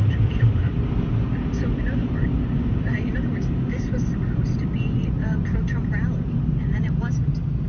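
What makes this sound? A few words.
car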